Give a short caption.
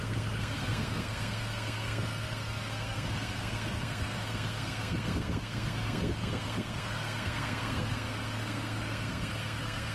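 Engine of a boom lift idling steadily with a constant low hum, a few irregular low bumps over it.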